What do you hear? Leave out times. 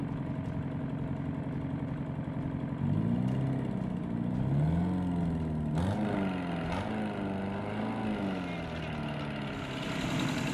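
Isuzu Panther four-cylinder diesel engine, running bare on a test stand: it idles and is revved up and down several times, its pitch rising and falling, with steadier idling between. A few sharp clicks come through over the engine.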